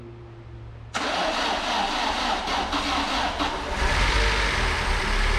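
Car engine starting for the first time after a head gasket replacement and cylinder head refit. A brief low hum comes first, then about a second and a half in the engine fires and runs, louder from about three and a half seconds in.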